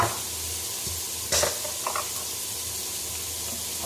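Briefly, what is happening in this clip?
Kitchen cooking sounds: a utensil knocking and scraping against a pot at irregular intervals over a steady hiss.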